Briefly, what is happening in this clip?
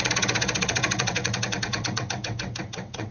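Spinning prize wheel ticking as it turns.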